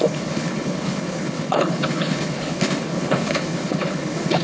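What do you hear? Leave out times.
Handling noises from a fold-out fish-measuring board on a paddleboard deck.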